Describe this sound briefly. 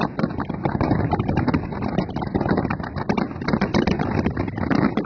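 Aerial fireworks going off in a big display, many shells bursting together.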